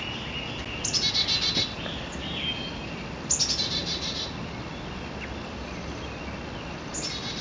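A small songbird singing three short, high trilled songs, each opening with a quick downward note, a few seconds apart.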